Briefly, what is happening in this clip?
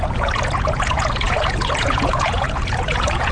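Creek water trickling and babbling in a steady, splashy rush.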